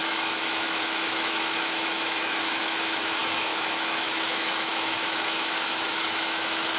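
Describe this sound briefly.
Grinding spindle running with an abrasive cup wheel wet-grinding the face of an automatic-transmission bell housing under oil and emulsion: a steady hiss over a constant motor hum, in the spark-out pass with no further feed.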